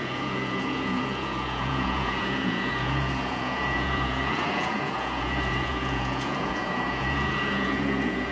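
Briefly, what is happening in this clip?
Sanitaire SC886 commercial upright vacuum running steadily with a high motor whine while its brush roll works over dirty carpet.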